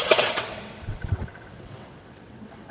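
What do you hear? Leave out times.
Chopped onion tipped into oil in a pot on a gas burner.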